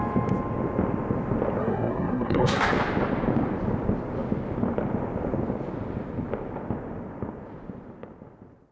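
Firecrackers and fireworks going off thickly, a continuous crackle of many overlapping bangs with one louder, sharper burst about two and a half seconds in. The sound fades away to silence near the end.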